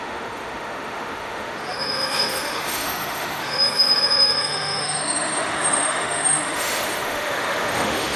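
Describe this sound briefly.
Street traffic: vehicles passing one after another.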